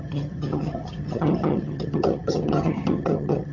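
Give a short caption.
Wooden spoon stirring sliced carrots in chermoula in a stainless steel pot: irregular scrapes and knocks of the spoon against the pot.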